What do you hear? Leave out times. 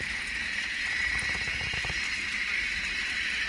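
Cliff railway car running down its steep track: a steady, fairly loud rolling whir and rattle from the car and its rails.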